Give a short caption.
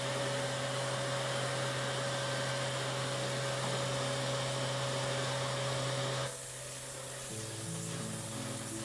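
Electric sander fixed in a jig.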